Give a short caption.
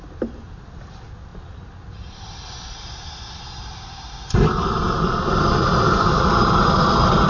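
Propane torch flame burning loudly.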